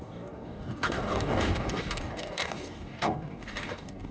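Road noise inside a moving car, with a rustling swell about a second in, then a few sharp clicks or knocks; the loudest knock comes a little past three seconds in.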